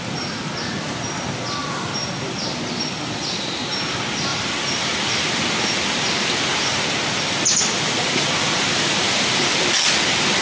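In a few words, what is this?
bird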